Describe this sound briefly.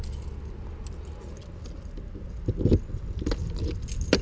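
A ring of keys jangling as a key is worked into the lock of a travel trailer's exterior storage compartment door.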